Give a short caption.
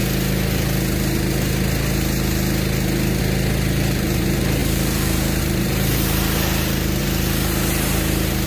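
Honda GX390 single-cylinder engine running a pressure washer fitted with a freshly replaced pump, with the hiss of the water jet from the spray wand.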